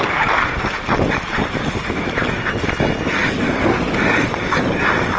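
Footsteps crunching on snow-covered ice, in short irregular steps, with wind buffeting the microphone.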